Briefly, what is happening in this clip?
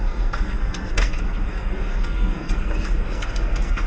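Scattered sharp light clicks and taps, about a dozen of them at irregular moments, over a steady low rumble.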